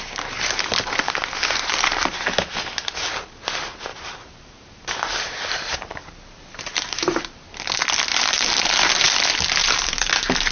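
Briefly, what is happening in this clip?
Clear plastic packaging crinkling and rustling as it is handled, with a few sharp taps and clicks between stretches.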